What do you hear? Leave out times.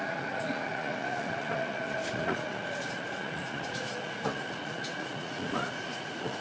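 Running sound inside a JR East E233 series electric train's motor car.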